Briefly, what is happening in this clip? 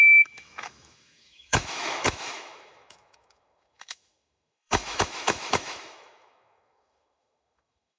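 Shot timer's single high beep.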